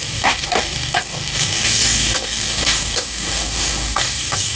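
Metal spatula clinking and scraping against a wok and plate as dove meat is tipped into curry paste frying in hot oil and stirred; the oil sizzles steadily, swelling after about a second and a half, under about nine sharp clinks.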